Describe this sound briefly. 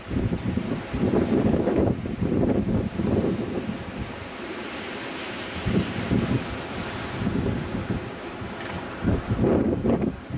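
Bora wind gusting hard against the microphone.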